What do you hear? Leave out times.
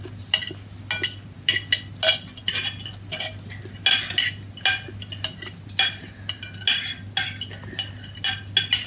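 Metal spoon and fork clinking and scraping against a plate in many irregular sharp clicks as food is served, over a steady low hum.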